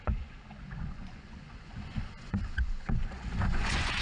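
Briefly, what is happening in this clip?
Whitewater rushing and splashing around a plastic kayak, heard close from a camera on its bow deck, with many sharp slaps and knocks of water against the hull. There are a few loud splashing surges.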